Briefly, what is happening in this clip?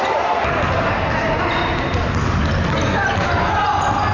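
Basketball game sound in a gym hall: a crowd of spectators yelling and cheering over a bouncing ball.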